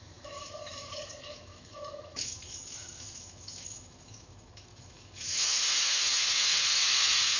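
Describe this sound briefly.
Diced guanciale frying quietly in its own fat in a frying pan.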